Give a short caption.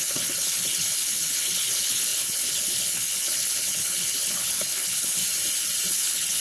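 Tap water running steadily in a sink, the stream pouring onto a paint brush's bristles and splashing off as a hand works the paint out.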